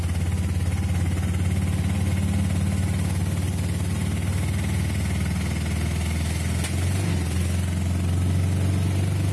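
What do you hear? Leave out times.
Vehicle engine running steadily, heard from inside the moving vehicle, with a low, even drone.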